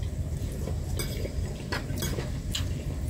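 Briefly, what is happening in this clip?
Cutlery clinking lightly against plates while eating: about five faint, scattered clicks over a low, steady background hum.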